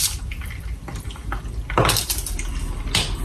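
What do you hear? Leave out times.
Squares of dark chocolate snapped apart by hand and dropped into a frying pan of melting butter: a few sharp snaps and clicks in small clusters, with quieter handling in between.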